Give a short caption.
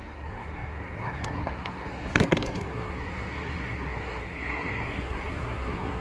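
A few sharp plastic clicks and knocks from handling a five-head rotary shaver.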